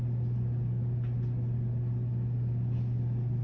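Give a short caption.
A steady low hum, even in level throughout, with a few faint soft clicks.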